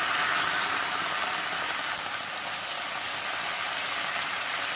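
Soy-based teriyaki sauce sizzling and bubbling in a hot nonstick frying pan, just poured in after the chicken was browned. The steady sizzle eases slightly after a second or two.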